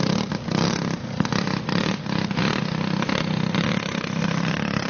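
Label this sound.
kart engine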